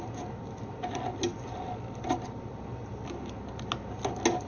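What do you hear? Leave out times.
A blade scraping and clicking irregularly along the edge of a cracked iPhone 7 LCD, cutting away leftover glue, paint and plastic.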